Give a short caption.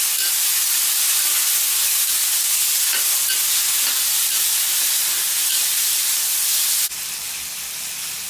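Chicken and onions sizzling loudly as they stir-fry in a wok.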